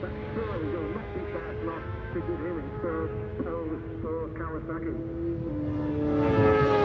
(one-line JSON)
{"title": "Silverstone Circuit, Towcester, UK - WSB 2003... Supersports ... Qualifying ... contd ...", "date": "2003-06-03 14:00:00", "description": "WSB 2003 ... Supersports ... Qualifying ... contd ... one point stereo mic to minidisk ... date correct ... time optional ...", "latitude": "52.07", "longitude": "-1.02", "altitude": "152", "timezone": "Europe/London"}